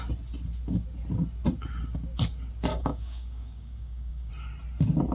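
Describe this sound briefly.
Small clicks and taps as a mini food-shaped puzzle eraser is pulled apart by hand and its pieces set down on a wooden tabletop.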